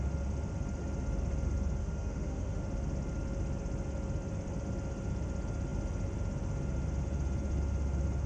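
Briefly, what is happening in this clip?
Steady drone of a Zeppelin NT airship's engines and propellers heard in the passenger cabin, with a constant rush of air. The sound shifts slightly in tone a few times.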